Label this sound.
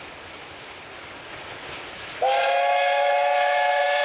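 passenger train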